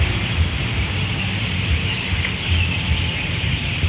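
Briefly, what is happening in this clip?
A steady chorus of night insects, an even high chirring that runs without a break, over a low rumble.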